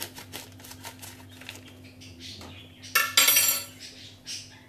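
Light clicks and clinks from handling a stainless steel mixing bowl on a granite counter, with a louder rasping scrape lasting under a second about three seconds in.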